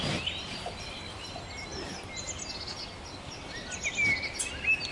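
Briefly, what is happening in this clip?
A chorus of small birds chirping and singing, many short high calls overlapping without a break, with a few soft knocks now and then.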